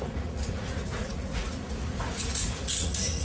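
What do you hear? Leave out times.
Steel handcuff and leg-shackle chains jingling and clinking in a run of short metallic clinks as they are unlocked and taken off.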